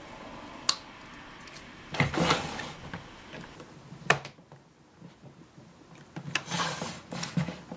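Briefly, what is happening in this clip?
Plastic parts of a Play-Doh Perfect Twist ice cream playset being handled and snapped together on a wooden table: a few sharp clicks and some rubbing, scraping passes of plastic.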